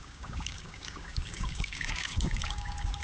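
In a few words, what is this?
catfish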